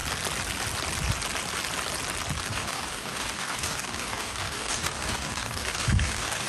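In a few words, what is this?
rain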